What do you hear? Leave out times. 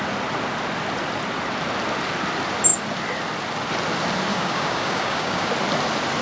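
Steady outdoor wind and water noise.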